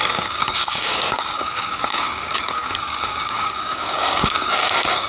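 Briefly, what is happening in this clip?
Footsteps and shuffling on snow-patched leaf litter and debris.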